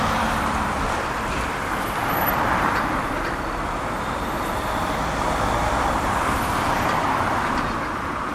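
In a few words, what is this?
traffic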